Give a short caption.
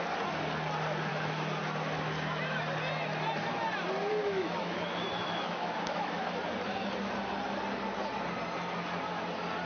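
Ballpark crowd noise mixed with indistinct shouting from the players scuffling on the field during a brawl. It is a steady din of many overlapping voices with no single clear speaker.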